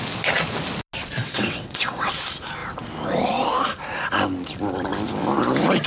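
Bacon sizzling on a campfire hotplate with a click of metal tongs. About a second in it cuts off suddenly, and film dialogue follows: voices speaking, some of it whispered.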